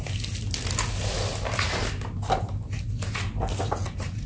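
Paper rustling and crinkling as a hardcover picture book is opened and its pages turned by hand, with a few small taps, over a steady low hum.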